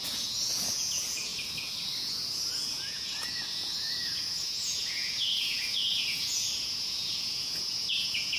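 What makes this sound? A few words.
stake pounding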